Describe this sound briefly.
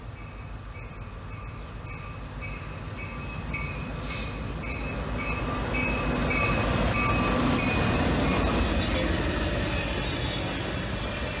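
CSX GP38-2 diesel-electric locomotive (EMD two-stroke V16) approaching and passing with its train of inspection cars.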